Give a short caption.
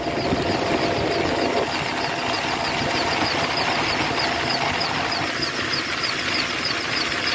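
Military helicopter's turbine engines and rotor running loud and steady, heard at the open cabin door while it hovers for a winch hoist, with a regular high pulsing over the constant noise.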